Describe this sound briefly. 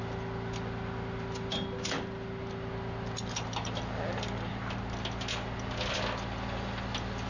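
Heavy tow truck's engine idling steadily, with intermittent metallic clinks and rattles of tie-down hardware, hooks and chains on the steel flatbed deck.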